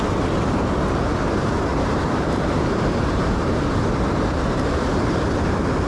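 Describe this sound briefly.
Steady wind rumbling on the microphone, mixed with the wash of surf on the beach.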